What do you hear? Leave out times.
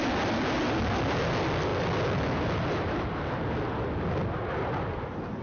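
F-35C's single F135 afterburning turbofan running in afterburner.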